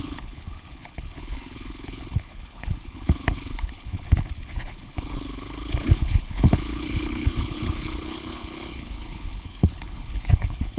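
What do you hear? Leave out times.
2008 Husqvarna TXC 450 dirt bike's four-stroke single-cylinder engine being ridden hard on a trail.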